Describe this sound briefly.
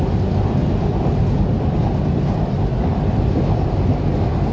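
A Kuala Lumpur MRT train running at speed on an elevated viaduct, heard from inside the cabin: a steady low rumble of wheels on rail and running gear.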